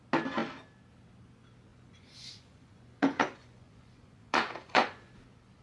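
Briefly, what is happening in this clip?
Bowls and plates being set down one after another on a wooden coffee table: about ten sharp knocks and clinks, mostly in pairs, each ringing briefly.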